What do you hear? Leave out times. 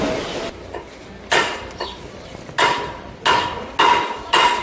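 Five sharp hammer strikes at uneven intervals, several leaving a short metallic ring: a hammer knocking on stone or a chisel, as in a mason's stonework.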